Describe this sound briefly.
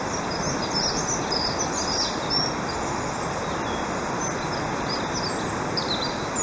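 Small garden songbirds chirping and singing: a dense, continuous run of short high chirps and trills over a steady background hiss.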